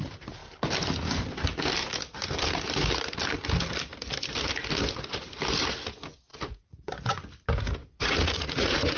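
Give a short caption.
Plastic mailer wrapping and cardboard packaging being handled and pulled apart by hand: irregular crinkling and rustling with tearing, in bursts broken by a few short pauses.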